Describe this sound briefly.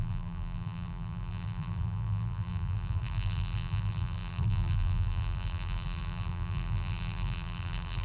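Wind buffeting a bicycle-mounted GoPro's microphone while riding, an uneven low rumble mixed with road noise from the tyres.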